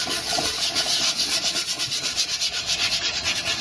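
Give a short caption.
Stiff dish brush scrubbing the speckled nonstick surface of a Starfrit The Rock stovetop griddle in quick back-and-forth strokes, with a little dish soap, under a running tap.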